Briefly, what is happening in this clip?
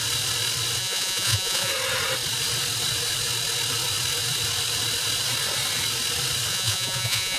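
Belt grinder running steadily with a constant high whine as a knife blade is ground freehand against the abrasive belt in repeated passes.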